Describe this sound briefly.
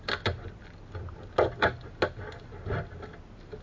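Clear plastic wrap crinkling and crackling as it is peeled off a cardboard box.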